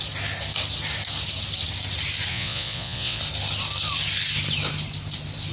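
Maize plants rustling and crackling as stalks and leaves are handled and brushed against, a low steady hiss with scattered light snaps, the loudest about a second in. The sound cuts off suddenly near the end.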